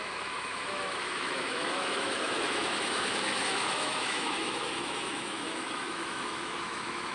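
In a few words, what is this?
truck engine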